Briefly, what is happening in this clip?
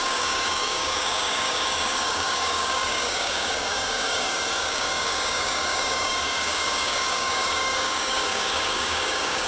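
Handheld hair dryer fitted with a concentrator nozzle, running steadily: a rush of air with a thin whine over it, blowing across wet acrylic paint.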